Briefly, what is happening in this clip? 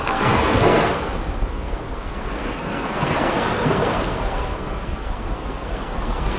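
Small ocean waves breaking on a sandy beach.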